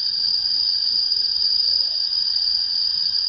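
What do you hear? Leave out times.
Steady, unbroken high-pitched insect drone.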